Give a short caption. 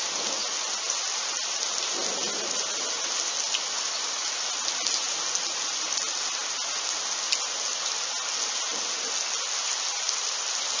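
Steady rain hissing down.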